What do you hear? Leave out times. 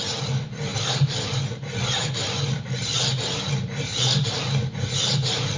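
Kitchen knife blade stroked back and forth on a wetted diamond sharpening plate.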